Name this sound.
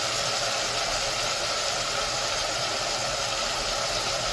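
frying vegetables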